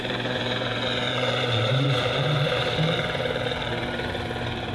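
Large electric scale model helicopter, a Bell AH-1F Cobra with a 3.25 m rotor and an X-Nova XTS 4535 motor, flying steadily overhead: a continuous drone of several steady tones from the motor and drive, with the rapid chop of the rotor blades.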